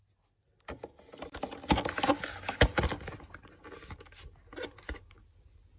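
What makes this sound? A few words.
handling noise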